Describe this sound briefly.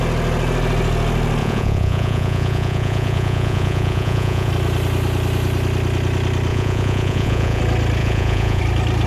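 Tractor engine running steadily, with its speed and load shifting a few times.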